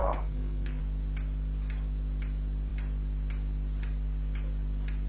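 Regular ticking, about two ticks a second, over a steady low electrical hum. A short voice-like sound fades out right at the start.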